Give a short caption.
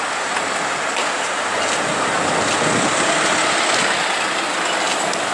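Steady city street traffic noise: a wash of engines and tyres with no single engine standing out, and a few faint ticks.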